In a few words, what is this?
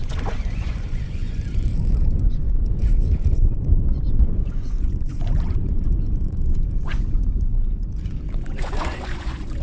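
fish splashing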